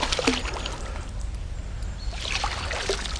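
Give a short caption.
Water splashing and sloshing in irregular bursts as a hooked chub thrashes at the surface and is scooped up in a landing net.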